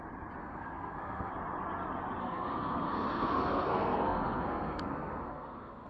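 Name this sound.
vehicle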